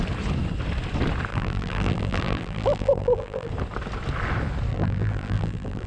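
Wind buffeting the camera microphone over the rumble and rattle of an Ibis Ripley 29er mountain bike rolling fast down a rocky dirt trail, tyres and frame clattering over stones. A brief higher-pitched sound comes about three seconds in.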